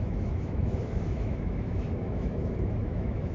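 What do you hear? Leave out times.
Steady low rumble with a rushing noise over it, heard from inside a gondola cable car cabin as it travels along the cable.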